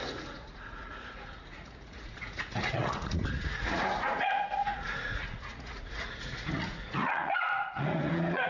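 Dogs barking and yipping in play, in several short bursts a few seconds apart.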